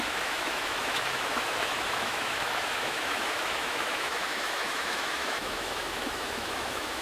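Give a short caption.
Steady rushing of a shallow stream over stones, with a few sharp clicks scattered through.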